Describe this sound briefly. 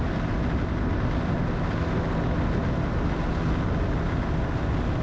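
Motorcycle engine running steadily while riding: a continuous low drone whose pitch shifts slightly as the throttle changes.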